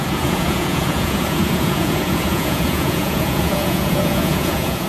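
Trail motorcycle engines running steadily.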